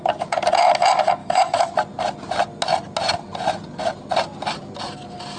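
Black plastic knob on top of an LP-100 aerator air pump twisted by hand to lock down the filter cover, giving a quick run of scraping plastic clicks about four a second that stops about four and a half seconds in.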